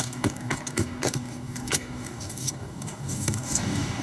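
Kukri blade striking and shaving an upright wooden branch in quick short strokes to flatten one side. There are sharp cracks about three a second for the first two seconds, then the strokes stop.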